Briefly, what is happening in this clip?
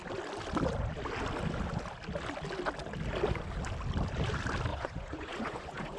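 Kayak paddling: the paddle blades dipping and splashing in the water in repeated irregular strokes, over a shifting low rumble of wind on the microphone.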